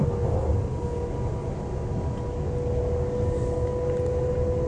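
Cabin running noise of a Class 350 Siemens Desiro electric multiple unit at speed: a low rumble of wheels on track with a steady whine from the traction equipment, a little stronger in the second half.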